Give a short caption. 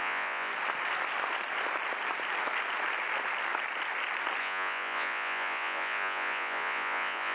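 Audience applauding steadily: a dense, even wash of clapping.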